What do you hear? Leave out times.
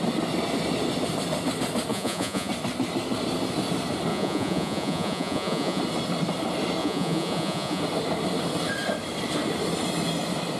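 Container wagons of a long freight train, Koki 107 container flatcars, rolling past at speed: a loud, steady rumble with the wheels clacking over the rail joints in a rapid rhythm.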